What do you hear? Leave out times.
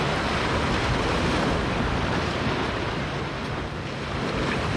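Small sea waves breaking and washing up on a sandy beach.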